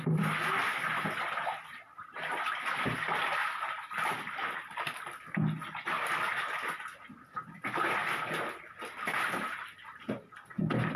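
Water splashing and sloshing in repeated bursts of a second or two each, as hands grab at snakehead fish thrashing in a shallow tarp-lined tank.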